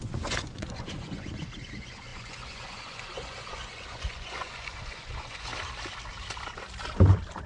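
Water splashing and churning as a hooked largemouth bass thrashes through the weed-matted surface, with a loud thump about seven seconds in.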